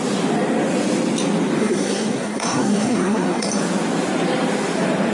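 A few light glass clinks, about three, as a glass dropper touches a test tube while dilute nitric acid is dropped in, over a faint steady hiss.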